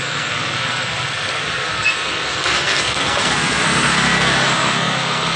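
A steady engine hum with a constant noisy wash over it, running without a break and swelling slightly a little past the middle.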